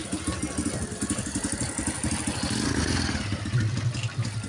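Small motorcycle engine running with a fast, even beat, and a brief loud rush of noise a little under three seconds in.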